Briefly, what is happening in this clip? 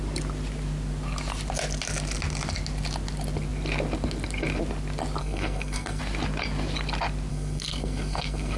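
Close-miked eating: bites into a toasted flour-tortilla chicken fajita wrap and a pickled cucumber, with irregular crunching and chewing clicks. A steady low hum runs underneath.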